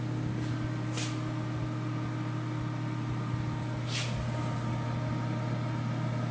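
ProTemp Sun-Stream PT-70-SS radiant kerosene heater's fan motor running with a steady hum at start-up, before ignition. Two brief hisses come through, about half a second in and again around three and a half seconds in.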